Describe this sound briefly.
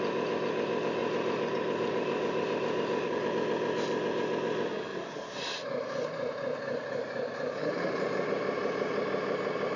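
Simulated diesel truck engine running from the sound system of a radio-controlled model truck, with the model machines working alongside.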